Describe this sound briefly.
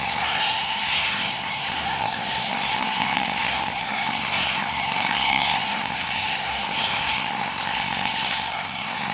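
Backpack brush cutter's engine running at a steady speed while its blade cuts through grass and weeds, with faint scattered ticks from the cutting.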